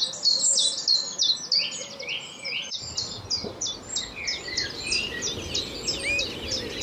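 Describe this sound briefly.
Several songbirds singing and calling at once, a busy mixed chorus of high chirps and trills.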